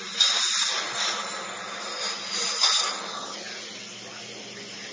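Steady hiss of air from a dental chairside instrument held at the patient's mouth, with louder surges about half a second in and near three seconds.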